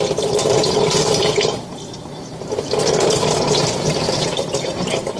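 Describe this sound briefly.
Cooking water from a saucepan of ramen poured through a clip-on plastic strainer into a sink, splashing as the noodles are drained. The pour comes in two goes.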